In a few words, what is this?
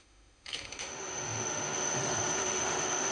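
milling machine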